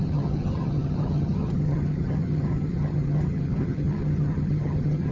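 Cabin noise inside an Airbus A320-214 taxiing after landing: a steady low rumble of the CFM56 engines at taxi thrust with a constant hum.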